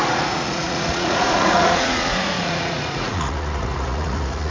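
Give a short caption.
2009 Volvo C30 T5's turbocharged inline five-cylinder engine, heard through engine and exhaust microphones, revving up and down again and again as the car is driven hard through an autocross course, with tire noise and squeal in the turns.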